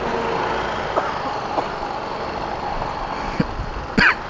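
Steady low vehicle noise of idling scooters and road traffic, with a few faint ticks. A short, sharp, loud sound about four seconds in is the loudest thing heard.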